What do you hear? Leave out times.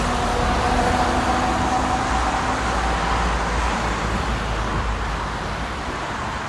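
Boeing 737 twin jet engines running at taxi power as the airliner rolls past.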